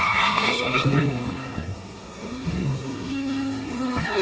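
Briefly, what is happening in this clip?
Sports car engine revving up and down hard while its rear tyres squeal and skid through donuts and drifts.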